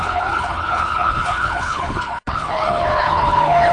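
Several emergency-vehicle sirens from an approaching sheriff's cruiser and fire trucks, wailing and yelping over one another. The sound cuts out for an instant a little past halfway.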